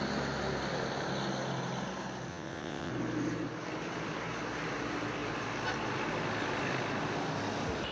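Steady outdoor traffic noise, with a motor vehicle's engine running nearby as a low hum.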